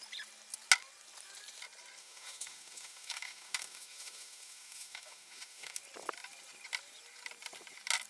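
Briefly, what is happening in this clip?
Masking paper and masking tape crackling and rustling as hands press and smooth them along a wooden crib rail, with many small clicks and a few louder bursts of crinkling.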